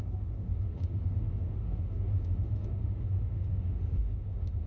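Steady low rumble in the cabin of an Airbus A320neo-family airliner during its landing rollout, spoilers raised, as the wheels run down the runway.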